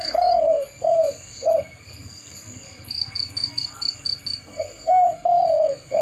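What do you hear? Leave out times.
Spotted dove cooing.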